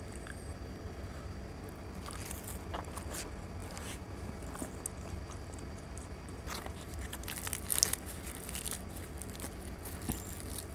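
Close-miked chewing of luchi (puffed fried bread) soaked in chicken curry: soft wet crackles and mouth clicks that come in clusters, the loudest about seven and a half seconds in, over a low steady hum.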